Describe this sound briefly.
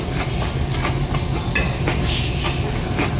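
A metal fork clinking and scraping against a plate as food is picked up, with chewing, in scattered short clicks over a steady low hum.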